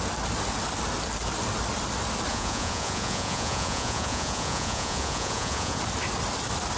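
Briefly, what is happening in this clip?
Heavy rain falling steadily.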